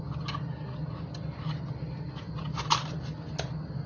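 Small clicks and taps of hands handling plastic parts and wiring inside an opened infusion pump, with one sharper click about three seconds in, over a steady low hum.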